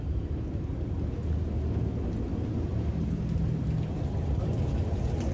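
Sydney P-class tram 1497 running along the track, heard from on board: a steady rumble of wheels on the rails, with a few short clicks near the end.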